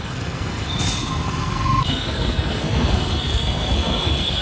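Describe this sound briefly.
Busy road traffic: vehicle engines and tyre noise running steadily.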